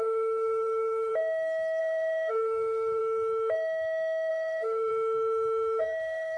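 Railway level crossing warning alarm sounding a two-tone signal: a lower note and a higher note alternate, each held for a little over a second. It warns that a train is approaching and the barriers are down.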